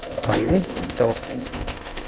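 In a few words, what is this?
dove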